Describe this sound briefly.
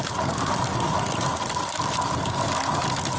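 Plastic wheels of a Big Wheel toy tricycle rolling over gravel: continuous crunching and rattling of loose stones with many small clicks.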